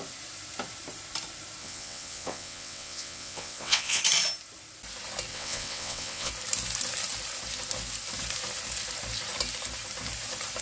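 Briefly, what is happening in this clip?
Chopped onion sizzling as it fries in hot oil in a stainless steel pot.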